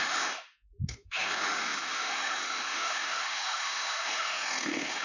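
Power saw cutting through a length of PVC pipe. A short burst comes first, then after about a second a steady, unbroken cut runs about four seconds.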